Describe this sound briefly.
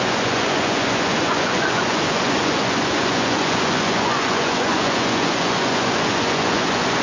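Steady, loud rush of a small rocky stream cascading over boulders.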